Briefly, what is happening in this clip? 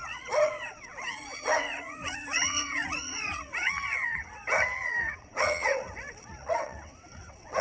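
A litter of young German Shepherd puppies whining and crying: many short, high cries that rise and fall, overlapping one after another.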